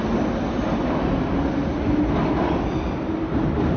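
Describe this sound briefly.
An Em-series (81-501/502/503) metro train pulling out of the station and gathering speed. The motor whine rises in pitch over a steady rumble of wheels on the rails, with about four short high wheel squeals.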